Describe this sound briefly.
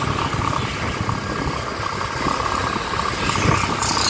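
Motorcycle engine running steadily while riding along a road, with road and wind noise.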